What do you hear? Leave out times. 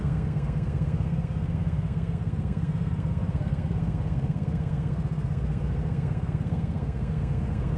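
Go-kart engines idling steadily on the grid: an even low hum that holds the same pitch throughout, with no revving.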